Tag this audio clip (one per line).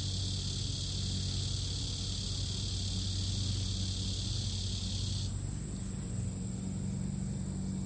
Cicadas
Peaceful
Real